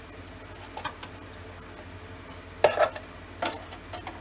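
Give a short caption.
Cockatiel pecking and tapping on the plastic walls and floor of a toy house: irregular light clicks and taps.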